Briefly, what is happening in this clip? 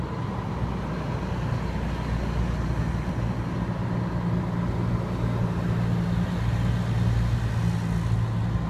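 Fire trucks driving past one after another in a slow procession, their diesel engines running with a steady low drone over tyre noise.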